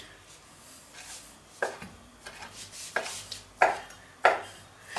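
Chef's knife chopping cooked chicken on a wooden cutting board: a handful of irregular knocks of the blade on the board, starting about two seconds in.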